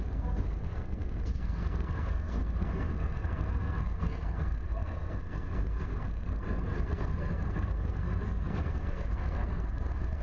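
Tram running, heard from inside the passenger cabin: a steady deep rumble of wheels on rails and body vibration, with a steady higher whine joining about one and a half seconds in.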